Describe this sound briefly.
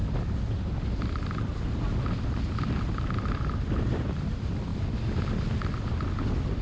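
Steady wind rumble buffeting the camera microphone on a moving boat, over the run of the boat and the water.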